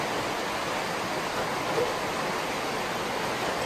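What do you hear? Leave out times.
Steady, even hiss of background noise with no distinct knocks or clicks.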